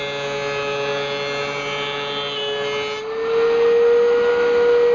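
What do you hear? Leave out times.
DeWalt 735 thickness planer running with a steady high whine.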